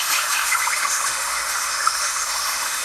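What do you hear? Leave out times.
Birdsong ambience with a steady insect-like chirring, the same chirping trills coming back several times.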